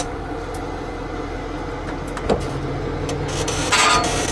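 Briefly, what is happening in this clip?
Tow truck on the move, a quiet bed of vehicle noise with scattered faint clicks and rattles.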